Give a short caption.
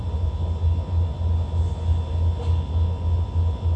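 Steady low rumbling hum, like machinery or air handling, with faint steady high-pitched tones over it.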